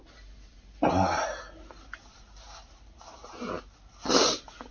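A man coughs once about a second in, then blows his nose hard into a tissue near the end, his nose running from eating very spicy kimchi.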